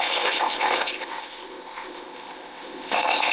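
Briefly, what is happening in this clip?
Metal clinking and rattling as a Ford flathead V8 hanging on an engine crane's chain is worked into position in the chassis.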